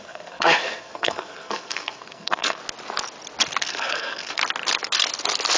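Footsteps descending loose scree of flat broken rock: boots crunching and shifting stones, with irregular clicks and clatters as the loose rocks knock together.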